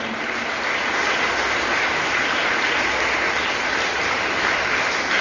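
An audience applauding, a steady round of clapping.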